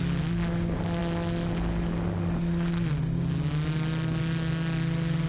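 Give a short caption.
Yuneec multirotor drone's electric motors and propellers humming steadily in a few close pitches.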